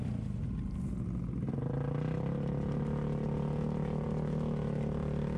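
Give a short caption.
ATV engines revving hard through deep mud and water, the pitch climbing and falling as the throttle is worked, with muddy water splashing and slapping against the machines.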